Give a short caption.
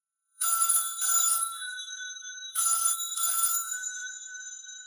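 A bell rings like a telephone.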